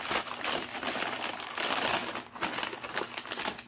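Wrapping or packing material being crinkled and rustled by hand in a series of irregular crackles as an item is unwrapped and handled.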